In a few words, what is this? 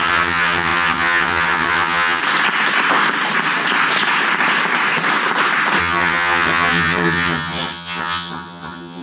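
applause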